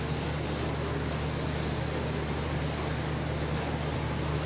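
Steady low hum and noise of a large hall, with the faint, slightly wavering whine of RC short-course truck motors racing around the track.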